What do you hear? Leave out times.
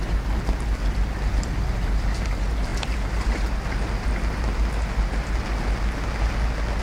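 Steady hiss and patter of rain, with a few faint drips, over a low steady rumble.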